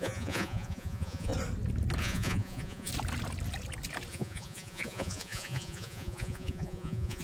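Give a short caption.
Catfish thrashing and muddy water splashing inside a flooded wooden boat as hands grope for the fish.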